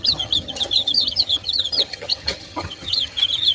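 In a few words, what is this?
chicks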